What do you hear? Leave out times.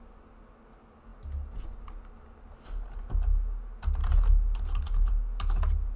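Typing on a computer keyboard in irregular bursts of key clicks, with low thuds carried with the keystrokes and a few short pauses between bursts.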